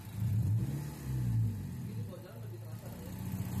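Mazda MX-5 Miata engine revved with the car stationary: two quick blips of the throttle that rise and fall, then easing back toward idle. The engine is running with an aftermarket iForce ignition module fitted and switched to its second level.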